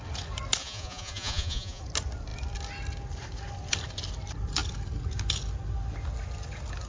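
Dry sticks and twigs snapping and clattering as they are broken and gathered by hand into a pile, with sharp cracks at irregular moments, the loudest about half a second in.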